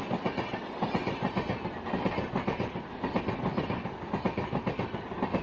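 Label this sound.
diesel train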